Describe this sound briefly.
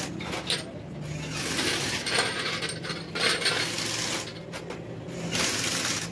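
Steel engine valves from a Hino 7D engine clinking and scraping against each other and the metal basin as they are scrubbed by hand in liquid, in repeated bursts of rattling and sloshing over a steady low hum.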